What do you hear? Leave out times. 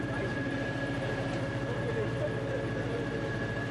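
Inside the cab of a Nohab diesel-electric locomotive hauling a heavy freight train: the diesel engine drones steadily, with a steady high whine above it, unchanged throughout.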